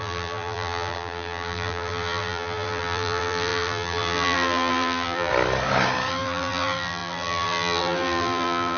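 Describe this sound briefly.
Align T-Rex 700 radio-controlled helicopter flying aerobatics, its rotor and drive pitch rising and falling again and again as it manoeuvres and passes by.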